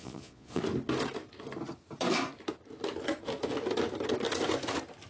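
Pokémon trading cards being flicked through one by one from a freshly opened booster pack: a run of light, irregular clicks and rustles of card stock.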